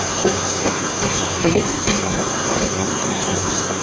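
Steady high-pitched insect chorus, like crickets, with a few faint clicks as the sewer camera head is moved about in the grass.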